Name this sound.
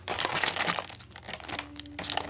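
plastic packaging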